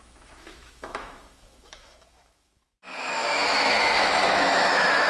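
A few faint handling clicks, then about three seconds in an electric workshop machine starts up and runs loud and steady, with a whine that slowly drops in pitch.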